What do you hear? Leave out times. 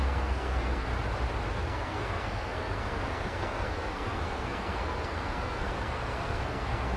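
Steady rushing outdoor background noise with a low rumble.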